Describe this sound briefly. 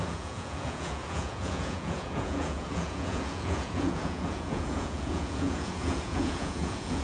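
Odakyu Romancecar express trains passing through the station without stopping, with running rumble and wheel clatter.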